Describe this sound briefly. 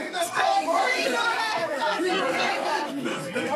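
Crowd of many voices talking and shouting over one another at once, a dense, unbroken babble of chatter.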